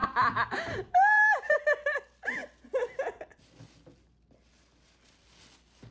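A girl laughing and giggling, then faint rustling and crinkling of plastic shopping bags as she rummages in them.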